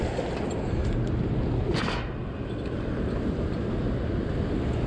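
Steady wind buffeting the microphone over the rush of choppy river water, with one brief sharp sound about one and a half seconds in.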